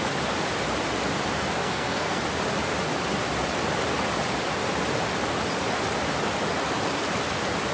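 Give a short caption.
Water pouring over a low concrete dam's spillway into churning whitewater: a steady, unbroken rush.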